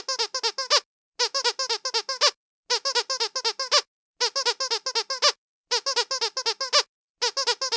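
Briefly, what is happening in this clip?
Squeaky dog toy being squeezed.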